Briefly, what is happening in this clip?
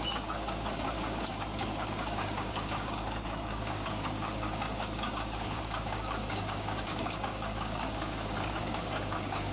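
Komatsu D20P bulldozer's diesel engine running low and steady.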